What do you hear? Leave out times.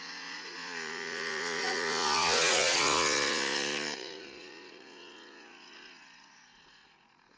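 A 110cc pitbike's single-cylinder four-stroke engine revving with rising and falling pitch.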